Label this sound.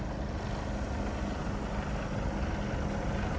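truck engine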